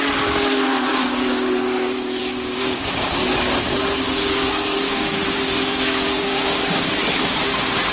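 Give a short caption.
Union Pacific Big Boy No. 4014 steam locomotive sounding its steam whistle in one long, steady chord as it approaches and passes.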